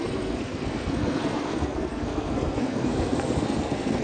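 Autorack cars of a passing CN freight train rolling by: a steady rumble of steel wheels on the rails.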